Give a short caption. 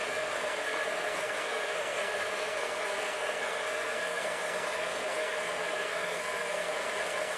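Small feed pellet mill driven by its electric motor, running steadily with a loud hum and whine.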